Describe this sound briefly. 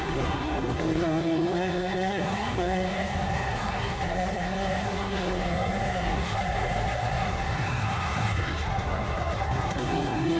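125cc two-stroke ROK shifter kart engine at racing speed. It climbs in pitch in short rising sweeps, each broken off by a gearchange, and drops lower several times before climbing again.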